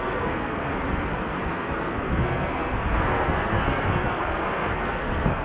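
Wind buffeting the microphone, a rumbling, uneven low noise, over the steady rush of a wide river flowing past.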